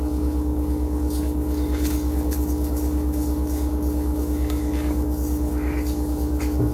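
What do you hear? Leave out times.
A steady low machine hum with a constant mid-pitched tone.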